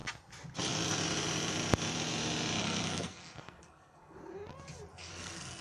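A steady hiss lasting about two and a half seconds, with a single sharp click in the middle, followed by a soft, short domestic cat meow that rises and falls in pitch.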